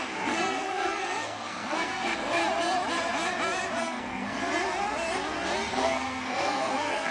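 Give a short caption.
Several nitro-powered radio-controlled off-road cars racing together, their small engines revving up and down in quick, overlapping rises and falls.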